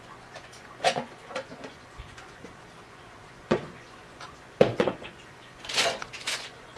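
Scattered hard plastic clicks and knocks from a water filter jug being taken apart as the lid comes off and the used cartridge is pulled from the hopper. A brief scraping rustle comes near the end.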